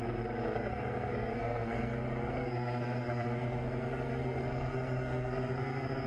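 Steady multi-tone hum and high whine of a camera UAV's motors and propellers, heard from on board the aircraft, the pitch wavering slightly about half a second in.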